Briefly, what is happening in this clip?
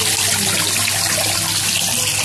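Small decorative garden fountain running: water jetting up from its pump and splashing steadily back into the basin.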